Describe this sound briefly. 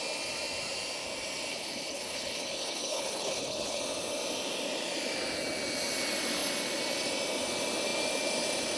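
Vario XLC model helicopter's turbine engine and main rotor running, with a steady high whine over a rushing rotor noise as it hovers low.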